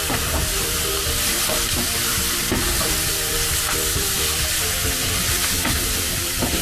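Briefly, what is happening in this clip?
Meat and garlic sizzling in a stainless-steel skillet while a wooden spoon stirs them, with sharp knocks of the spoon against the pan now and then.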